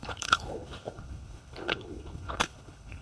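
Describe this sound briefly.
A person chewing: faint, scattered mouth clicks and small crunches.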